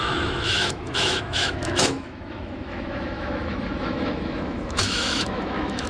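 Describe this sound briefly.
A steady low rumble.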